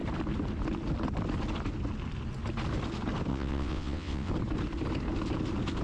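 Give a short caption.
Wind buffeting a camera microphone on a moving mountain bike: a steady low rumble, with scattered faint clicks and knocks from the bike.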